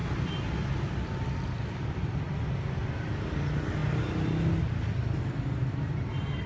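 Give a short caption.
Street traffic noise: a steady hum of passing road vehicles, with no single vehicle standing out.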